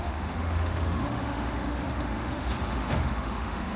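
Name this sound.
room tone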